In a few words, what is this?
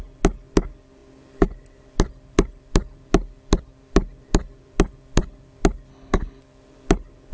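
computer clicks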